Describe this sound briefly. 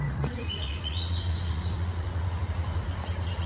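Outdoor ambience among trees.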